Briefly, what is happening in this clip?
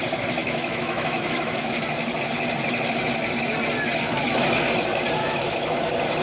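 1969 Chevrolet Chevelle SS's engine running steadily at low speed as the car creeps forward.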